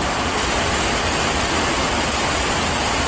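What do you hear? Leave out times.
Heavy rain falling hard, a loud steady hiss.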